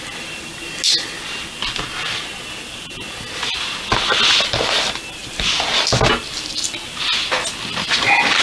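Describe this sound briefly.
A cardboard hobby box of trading cards being handled on a wooden desk.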